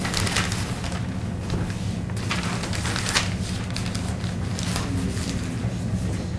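Steady low room hum with scattered rustling and light knocks, with one sharper knock about three and a half seconds in.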